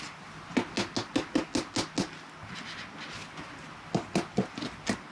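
Hands handling a rigid plastic card top loader on a tabletop: a quick run of about eight light taps and clicks in just over a second, then about five more around three and a half seconds in.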